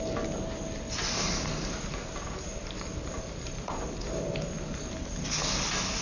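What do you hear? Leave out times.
Food sizzling on a hot Blackstone four-burner griddle.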